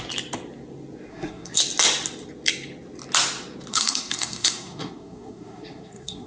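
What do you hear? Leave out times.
Boiled shellfish shells being cracked and peeled apart by hand: a string of sharp cracks and crackles.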